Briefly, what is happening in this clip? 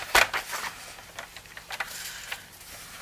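A plastic paper trimmer and a sheet of printed paper being handled on a cutting mat: a few light plastic clacks.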